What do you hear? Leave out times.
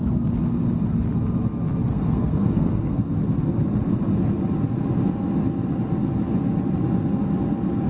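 Boeing 737 MAX 8's CFM LEAP-1B engines in reverse thrust during the landing rollout on a wet runway, heard from the cabin over the wing: loud, steady engine and rolling noise.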